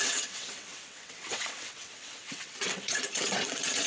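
Tochi sewing machine stitching a jacket seam, stopping about half a second in. After a quiet pause with a few soft knocks as the fabric is handled, the machine starts stitching again near the end.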